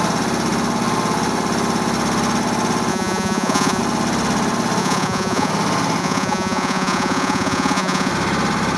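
Vehicle engine running steadily with a rapid, even pulse. Its exhaust is piped through a hose into the tubeless tyre to inflate it.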